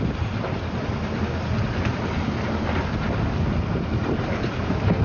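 Wind buffeting the microphone in a steady low rumble, with a few faint knocks.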